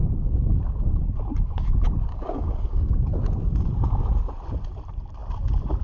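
Wind buffeting the microphone, the loudest sound, with irregular splashing from a hooked tararira thrashing at the surface during the middle and later part.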